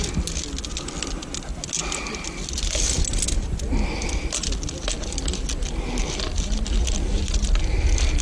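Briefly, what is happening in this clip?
Metal trad climbing gear (carabiners, cams and nuts on the harness rack and quickdraws) clinking and jingling as the climber moves up the crack.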